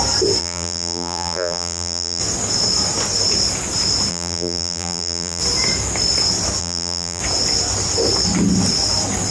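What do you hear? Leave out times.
Crickets chirping faintly and steadily: a high pulsing trill repeating evenly over a continuous high hum, with a few faint clicks here and there.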